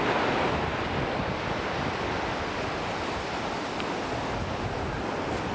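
Wind buffeting the camera microphone on an open beach: a steady, loud rushing noise with a low fluttering rumble.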